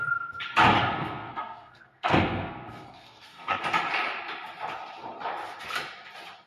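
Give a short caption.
A newly installed toilet door being opened and shut.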